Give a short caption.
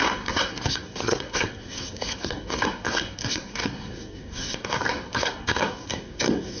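A deck of tarot cards being shuffled by hand.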